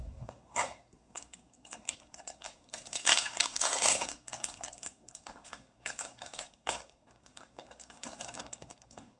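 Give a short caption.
Yu-Gi-Oh trading cards handled and sorted onto piles by hand.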